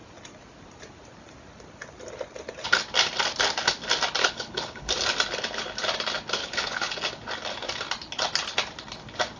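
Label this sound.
paper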